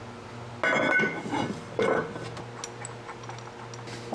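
Metal parts of a snowmobile's secondary clutch clinking and ringing as they are handled and fitted back onto the shaft by hand: a few separate clinks, then a short scrape near the end.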